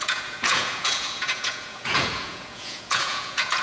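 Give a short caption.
Block-style dumbbells knocking back down onto the floor during push-up-and-row reps.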